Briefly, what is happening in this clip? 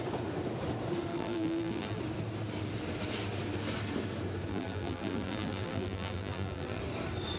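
Electric commuter train pulling into a station platform: a steady rumble of wheels on the rails.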